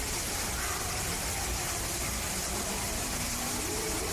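Steady background hiss and rumble, with faint distant voices of people talking now and then.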